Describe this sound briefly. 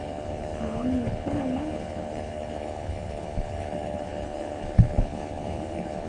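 Steady electrical hum and buzz picked up by a computer microphone.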